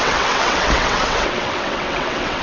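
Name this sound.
stream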